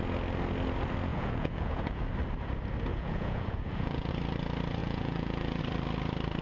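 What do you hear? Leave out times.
Go-kart engine running hard around a track, heard from on board the kart, its pitch repeatedly rising and falling as the kart speeds up and slows down.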